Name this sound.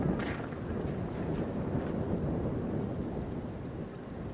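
wind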